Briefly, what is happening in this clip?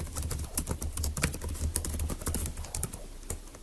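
Typing on a computer keyboard: runs of quick clicking keystrokes with short pauses between them.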